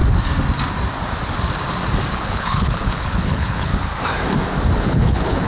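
Wind buffeting the microphone, a low uneven rumble that swells and fades, with a few faint knocks.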